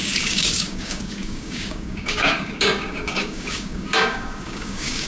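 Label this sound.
faucet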